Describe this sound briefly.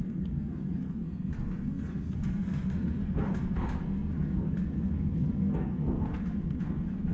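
Steady low rumble of a DR1B diesel train heard from inside its passenger car while under way, with faint irregular clicks and knocks from the running gear.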